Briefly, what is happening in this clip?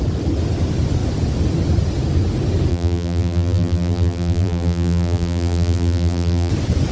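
Cyclone-force wind buffeting the microphone as a loud, steady low rumble, over heavy seas breaking below.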